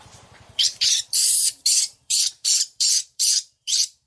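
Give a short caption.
A baby macaque squealing.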